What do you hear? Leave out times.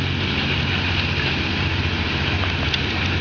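Boat engine running steadily with a constant low drone over a wash of noise, a few faint clicks here and there.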